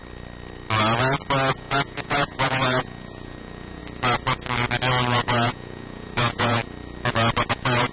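A man speaking in short phrases over a steady background hum.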